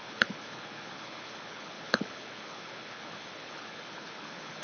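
Three sharp computer mouse clicks, spaced about two seconds apart, each followed at once by a fainter tick as the button is released, over a faint steady hiss.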